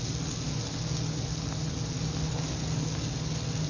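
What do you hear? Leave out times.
Meat searing in a hot stainless steel sauté pan, a steady sizzle, over the steady hum of the range's vent hood fan.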